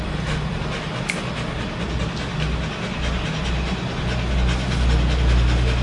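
Low, steady engine-like rumble, growing louder about four and a half seconds in, with a few light clicks over it.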